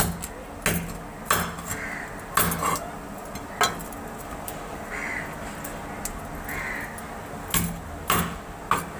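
A knife chopping the fins off a large whole fish against a wooden cutting board: sharp chops at uneven intervals, with a quick run of them near the end. Crows caw faintly in the background.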